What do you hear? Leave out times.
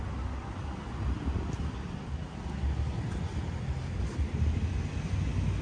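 City street ambience: a steady wash of road traffic, with wind buffeting the microphone in an uneven low rumble.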